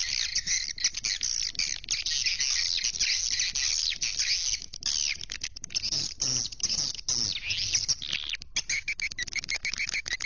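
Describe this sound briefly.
Swiftlet lure-call recording: a dense, continuous chorus of high-pitched edible-nest swiftlet chirps and twitters, played to draw swiftlets into a swiftlet house.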